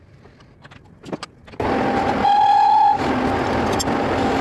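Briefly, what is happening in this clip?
Metal lathe running as a steel shaft is turned in its spinning three-jaw chuck: a steady machine noise with a whining tone, swelling louder briefly a few times.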